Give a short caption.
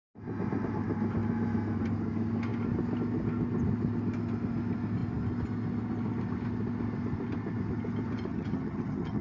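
Caterpillar D7R crawler bulldozer's diesel engine running steadily under load as it pushes dirt.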